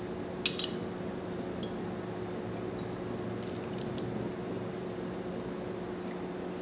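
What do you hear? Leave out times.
Hands squishing and kneading raw chicken thigh pieces in a soy sauce marinade in a stainless steel bowl.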